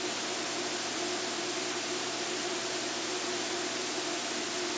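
Steady in-flight cockpit noise of an Extra 300L aerobatic airplane: an even hiss with a faint, steady hum underneath.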